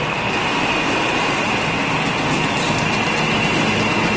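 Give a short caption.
Model railroad coal train of hopper cars rolling by on the layout track.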